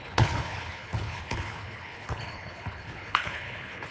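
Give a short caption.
Basketball bouncing on a hardwood gym floor: a string of sharp thumps at uneven spacing.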